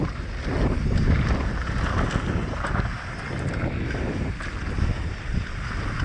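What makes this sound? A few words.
wind noise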